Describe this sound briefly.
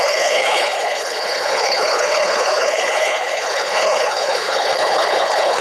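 Radio-controlled construction vehicles' electric drive motors and gearboxes whining as the machines drive.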